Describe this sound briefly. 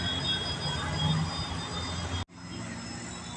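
Radio-controlled aerobatic model plane flying manoeuvres, its motor heard from the ground as a high whine that wavers in pitch with the throttle.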